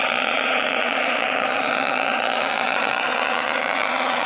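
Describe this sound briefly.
Radio-controlled Liebherr 970 hydraulic model excavator running steadily while its grapple works a log, a constant machine drone with a higher whine that slowly wavers up and down in pitch as the hydraulics take load.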